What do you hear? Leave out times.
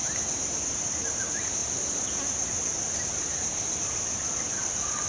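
A steady, high-pitched insect drone fills the forest, with a few sharp clicks and faint short chirps scattered through it.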